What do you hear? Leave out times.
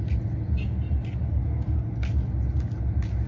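A steady low rumble underneath, with scattered light splashes, drips and clicks as a wet fishing net is hauled by hand out of the river into a wooden boat.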